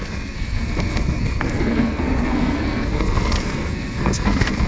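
Mountain bike rolling down a rocky trail: the tyres knock and clatter over stones, with rattling from the bike and wind buffeting the camera's microphone.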